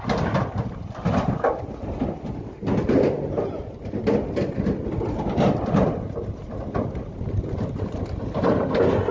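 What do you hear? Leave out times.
Heifers being unloaded from a cattle truck trailer: irregular knocks and bumps of hooves on the trailer floor and gate, with people's voices calling.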